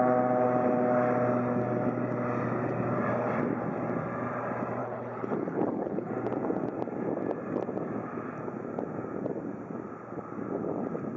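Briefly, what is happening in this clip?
Cessna Skywagon's six-cylinder piston engine and propeller at climb power.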